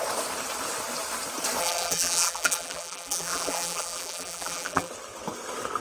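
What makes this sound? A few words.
frying food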